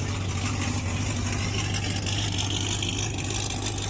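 A vehicle engine idling, a loud, steady low drone.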